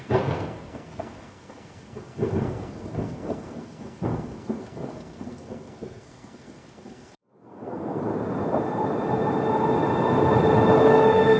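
Rumbles of thunder over steady rain, in several surges that die away. After a short break of silence, a rising swell of noise with a few held tones.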